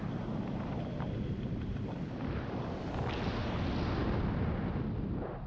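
Wind rushing over a camera microphone in paramotor flight: a heavy, low rush that swells and eases in gusts, loudest about three to four seconds in.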